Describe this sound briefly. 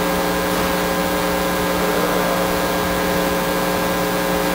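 Steady electrical mains hum made of several fixed pitches stacked together, over a faint even hiss.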